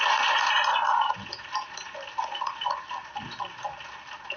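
Audience applauding, dense at first, then thinning to scattered claps about a second in.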